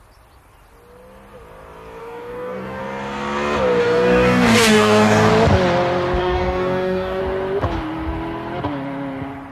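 A car engine accelerating hard through the gears. Its pitch climbs steadily and drops back at each of several shifts. It grows louder to a peak around the middle, then fades as it passes by.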